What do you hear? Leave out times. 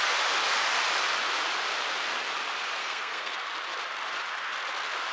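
Wind rushing over the onboard camera of a Bixler foam model plane in flight, with the faint steady whine of its electric pusher motor and propeller underneath.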